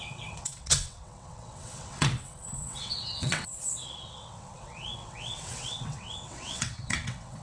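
Sharp knocks and clicks of a small metal bench vise being handled, set down on the table and closed on a speaker connector. A small bird chirps in the background, with a run of about five quick falling chirps near the end.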